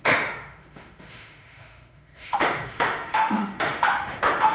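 Table tennis rally: the ball clicking off paddles and bouncing on the table. One hit comes about a quarter second in, then a quick run of hits, several a second, from about halfway on.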